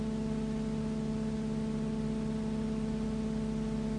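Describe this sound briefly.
A steady, unchanging hum made of several fixed pitches over an even hiss, with no rise, fall or pass-by.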